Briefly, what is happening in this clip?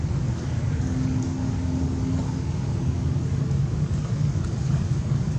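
Shallow stream water rushing steadily with a strong low rumble, and small splashes as a baby monkey wades through it.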